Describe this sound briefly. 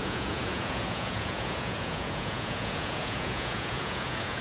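Loud, steady rush of floodwater pouring over an overflowing spillway.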